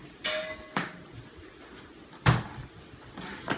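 Cardboard shipping box being cut open and its flaps pulled back: rustling and scraping of cardboard and packing tape, a couple of sharp clicks, and one loud thump about two seconds in.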